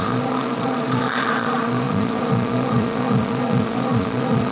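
Steady electrical hum with a low throbbing pulse about three times a second, and one faint click about a second in.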